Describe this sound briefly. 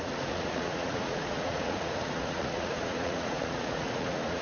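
River water pouring over a weir.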